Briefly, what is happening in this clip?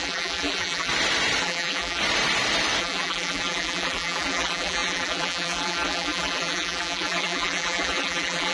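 Band sawmill running steadily, its blade sawing lengthwise through a dry teak log.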